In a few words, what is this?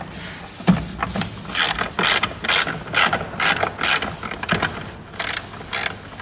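ratchet wrench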